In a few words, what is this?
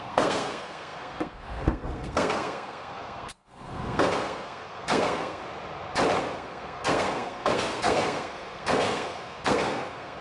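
pistol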